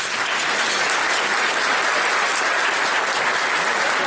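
Audience applauding steadily, a sustained dense clapping.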